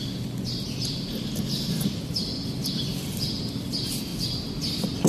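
One sharp metallic clack of steel transmission control valve parts being handled, a little past five seconds in. Under it, a steady low hum and a bird's high chirp repeating under a second apart.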